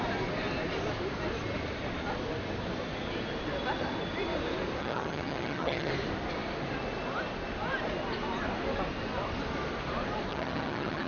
stuttgart, königstr, shopping zone
walking in the shopping zone in the aearly evening, passengers and the sound of tvs broadcasting the soccer masters
soundmap d - social ambiences and topographic field recordings